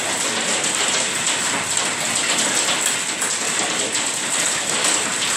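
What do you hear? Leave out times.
Hailstorm heard from inside a glass sunroom: hail and heavy rain beating steadily on the glass doors and roof in a dense, unbroken clatter.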